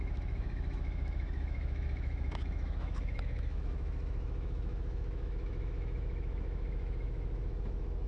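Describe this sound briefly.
Steady, loud machine hum beside a parked McDonnell Douglas MD-82 airliner on the apron: a heavy low rumble with a steady whine over it, and a few light clicks.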